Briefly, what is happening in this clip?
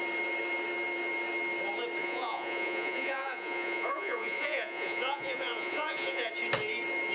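Rainbow vacuum cleaner's motor running with a steady high whine while vacuuming a couch cushion, its pitch stepping slightly a few times.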